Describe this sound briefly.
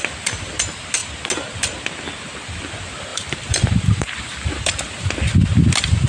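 A machete blade striking and shaving a thin bamboo stick.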